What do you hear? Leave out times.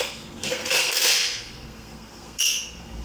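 Irregular clicks and short scrapes of hand tools and parts being worked during an engine teardown, about a dozen in all.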